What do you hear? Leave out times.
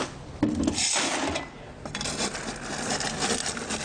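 Gravel coarse aggregate scooped out of a plastic bucket with a metal hand scoop.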